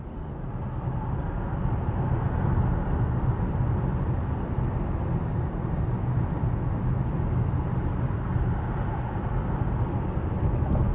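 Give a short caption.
Steady road and engine noise of a car cruising on a highway, heard from inside the cabin through a dashcam microphone.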